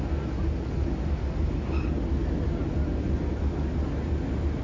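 Steady low rumble of a boat's engine, heard from on board with the churn of the water around the hull.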